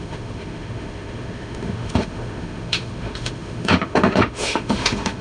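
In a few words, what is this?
rotary cutter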